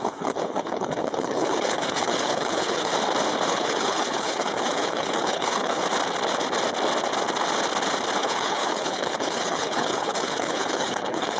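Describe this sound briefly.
Rigid inflatable speedboat running fast across open water: a steady rush of engine noise, water against the hull and wind over the microphone.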